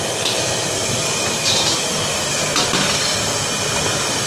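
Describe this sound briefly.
Steady hissing noise.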